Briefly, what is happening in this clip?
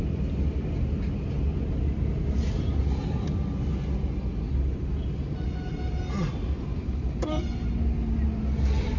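Road and wind noise inside a moving car.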